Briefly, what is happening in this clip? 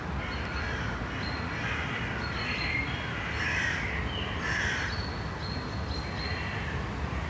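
City ambience.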